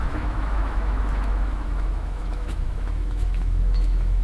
amsterdam, keizersgracht, morning bells
walking in the morning time along the keizergracht channel in the direction of the church morning bells
international city scapes - social ambiences and topographic field recordings
Amsterdam, The Netherlands